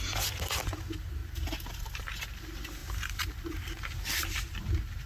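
Light scattered scratching and pattering of baby chinchillas' small feet on a cloth playpen floor, with a couple of sharp clicks just under half a second in, over a low steady hum.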